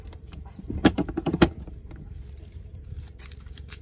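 Keys on a ring jingling as they are brought to a camper door lock, with a few sharp metallic clicks about a second in.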